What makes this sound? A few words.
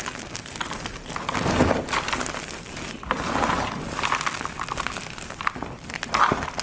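gym chalk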